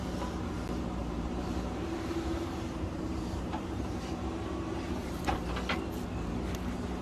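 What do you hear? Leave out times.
JCB backhoe loader's diesel engine running steadily while the backhoe bucket scrapes at a rock face, with a few sharp knocks of bucket on rock.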